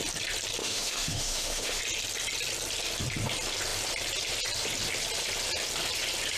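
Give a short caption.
Chicken pieces coated in tapioca starch and rice flour deep-frying in hot oil in a pan.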